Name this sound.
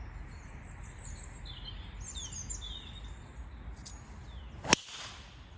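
golf shot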